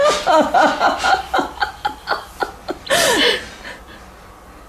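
A person laughing in a quick run of short chuckles that fade out about three and a half seconds in.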